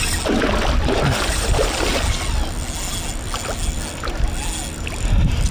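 Water sloshing and splashing around a plastic kayak hull while a hooked fish is fought at the surface, with scattered light knocks.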